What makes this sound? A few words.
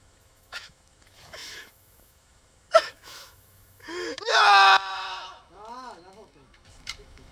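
human yell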